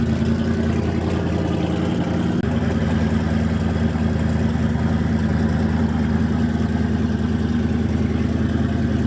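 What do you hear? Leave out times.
Fox-body Mustang's engine idling steadily while the car creeps along.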